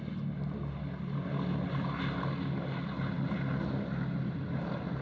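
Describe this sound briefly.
A Boeing B-17 bomber's four Wright R-1820 Cyclone radial engines at takeoff power as it rolls and lifts off.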